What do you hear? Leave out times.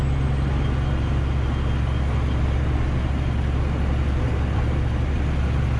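Semi truck's diesel engine running steadily under way, a constant low drone with road noise over it.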